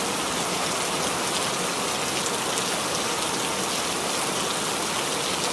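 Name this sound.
rain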